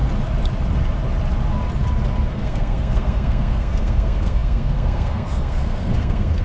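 Diesel tractor-trailer truck driving on the highway, heard from inside the cab: a steady, loud low engine and road rumble.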